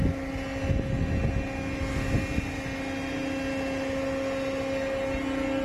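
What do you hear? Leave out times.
A ship's deck machinery runs with a steady two-tone hum, its lower tone shifting slightly now and then, over gusty wind rumbling on the microphone.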